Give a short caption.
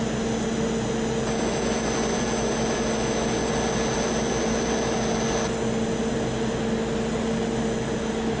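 TIG welding arc on steel: a steady hiss and buzz that starts suddenly.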